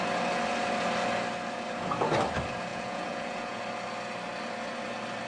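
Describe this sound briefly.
A small motor or engine running at a steady hum.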